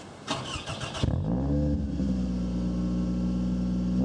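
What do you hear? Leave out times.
2007 Toyota Camry SE exhaust through a newly fitted stainless DNA Motoring axle-back muffler.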